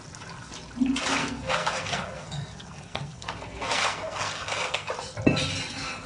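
Raw crab pieces dropped by hand into a pan of simmering masala gravy, splashing in several wet bursts, with a sharp knock a little before the end.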